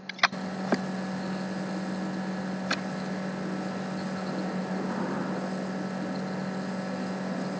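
A steady low electrical hum over background hiss, with a few faint clicks in the first three seconds.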